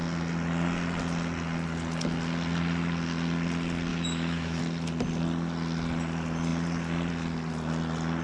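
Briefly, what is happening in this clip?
A boat's motor running at a steady pitch, with a few sharp knocks.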